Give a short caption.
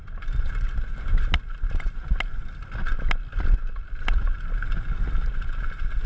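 Downhill mountain bike descending a dirt trail at speed: wind buffeting the microphone with a heavy, gusty rumble, over tyre noise and frequent rattles and knocks from the bike hitting bumps.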